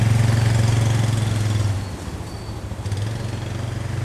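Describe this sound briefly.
Four-wheeler (ATV) engine running as it rides up the track, passes close, and heads off.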